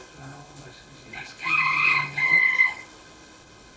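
A rooster crowing once, starting about one and a half seconds in: one loud call of just over a second in two parts, much louder than the quiet voice before it.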